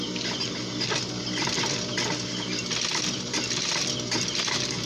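Industrial sewing machine running while an invisible zipper is sewn on: a steady motor hum, with a series of short, irregular bursts of stitching from about a second in.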